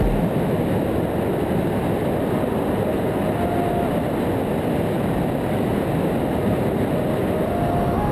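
Loud, steady rush of wind over a camera mounted on the wing of an Aeroprakt A22 Foxbat light aircraft in flight, with the engine and propeller running under it.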